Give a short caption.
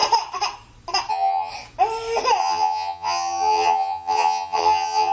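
Baby laughing and squealing in high-pitched bursts.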